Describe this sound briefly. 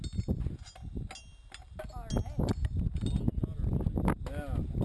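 Wind buffeting the microphone with a gusty low rumble, with brief fragments of voices and a few sharp clicks and clinks.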